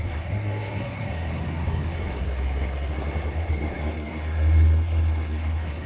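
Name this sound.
engine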